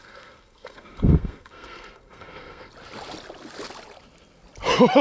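A northern pike thrashing and splashing in shallow water as it is landed by hand, with one loud splash about a second in. A man's voice exclaims near the end.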